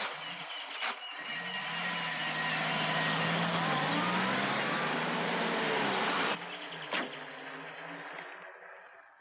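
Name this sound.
jeep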